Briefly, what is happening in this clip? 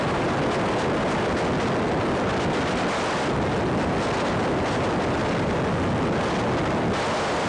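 Loud rush of wind and road noise from a car travelling at freeway speed, with wind hitting the microphone.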